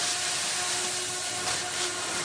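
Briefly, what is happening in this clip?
Sigma Basic Compact loaf-bagging machine running, with a steady mechanical hum and repeated short bursts of hissing air as it opens and fills bags.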